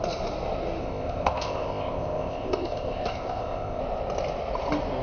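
Pickleball paddles striking plastic balls across many courts: short, sharp pocks at irregular intervals over a steady din of voices in a large, echoing hall.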